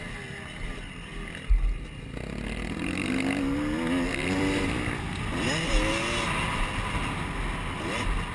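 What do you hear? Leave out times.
Dirt bike engine revving up and falling back again and again as the rider accelerates and shifts around a motocross track, with a few sharp knocks along the way.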